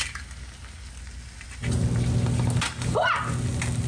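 An egg cracked with a sharp click, then dropped into hot oil in a four-well nonstick egg pan: steady sizzling starts a little under two seconds in and keeps going, with another click near the middle.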